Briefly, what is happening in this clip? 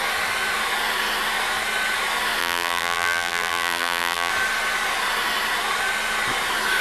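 Handheld hair dryer running steadily, a rush of air with a steady whine, used to dry a thin, water-thinned layer of acrylic paint on a canvas.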